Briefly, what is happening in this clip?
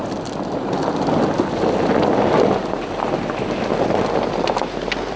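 A Volkswagen Touareg's tyre rolling slowly over loose gravel, crunching, with sharp pops and clicks of stones under the tread.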